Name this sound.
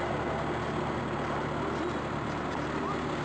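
engine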